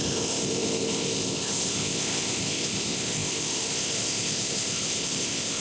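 Steady machine drone with a held hum tone running underneath, even and unchanging.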